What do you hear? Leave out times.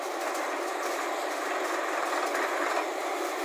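Truck-mounted borewell drilling rig at work.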